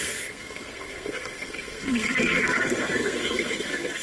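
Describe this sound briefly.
Scuba diver breathing through a regulator underwater.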